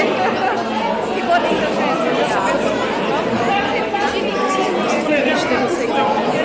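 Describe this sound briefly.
Chatter: several people talking at once in a large hall, with voices close to the microphone over a general hubbub of the crowd.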